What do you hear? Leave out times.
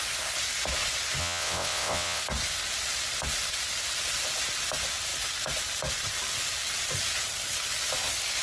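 Yakisoba noodles with chicken and vegetables sizzling steadily in a frying pan as they are stir-fried with two spatulas.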